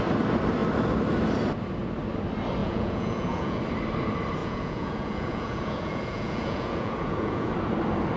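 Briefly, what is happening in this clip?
New York City subway trains running through an underground station.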